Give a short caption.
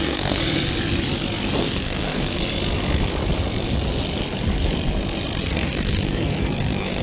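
Engines of racing longtail outrigger boats running flat out, a steady rattly drone under a strong even hiss.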